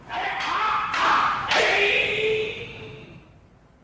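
Loud shouted kiai during a paired bokken exercise, with about three sharp wooden clacks of the bokken striking in the first two seconds; the last shout is drawn out and fades near the end.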